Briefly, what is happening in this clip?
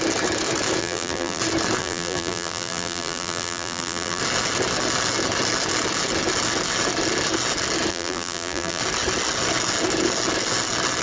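Electric arc welder running a bead on steel angle iron.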